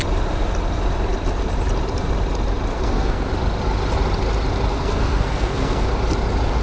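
Motorcycle riding at steady speed: heavy wind rush on the microphone with the engine running underneath.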